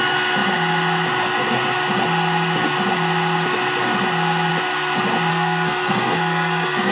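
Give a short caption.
High-speed CNC router spindle (about 22,000 rpm) running with a steady whine while a 30-degree V-bit cuts copper-clad PCB.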